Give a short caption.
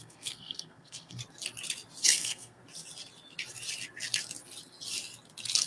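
Scissors snipping through a thin, soft plastic garbage bag.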